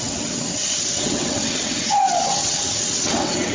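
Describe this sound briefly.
Automatic plate grinding machine running, its motors and belt-driven heads spinning metal discs.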